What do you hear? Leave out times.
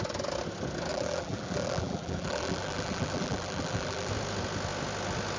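Mitsubishi Canter 136 PS four-cylinder turbodiesel engine running with a steady diesel clatter.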